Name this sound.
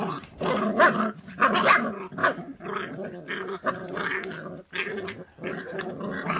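puppy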